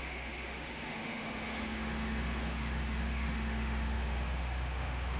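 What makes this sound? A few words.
shop vacuum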